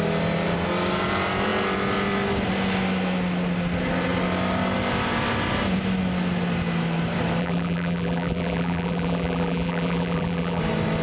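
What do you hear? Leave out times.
Sport motorcycle engine running under way on a ride, its pitch rising and falling with the throttle, over a steady rush of wind and road noise.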